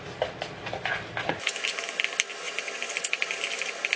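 Spoon stirring dry oats and powders in a plastic mixing bowl: a run of quick clicks and scrapes that gets denser and brighter about one and a half seconds in.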